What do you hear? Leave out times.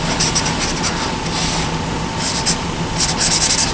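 Black felt-tip marker scratching across a large paper pad in short, quick strokes, in repeated clusters as areas are filled in solid black.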